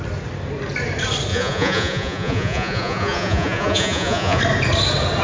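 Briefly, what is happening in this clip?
Basketball being dribbled on a hardwood gym floor during live play, with players and spectators calling out, all echoing in a large gym.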